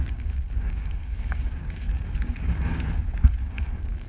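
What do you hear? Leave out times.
Wind buffeting the microphone of a pole-mounted action camera as a skier runs through deep powder snow, with the skis swishing through the snow.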